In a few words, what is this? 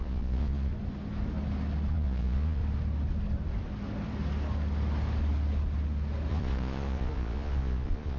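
boat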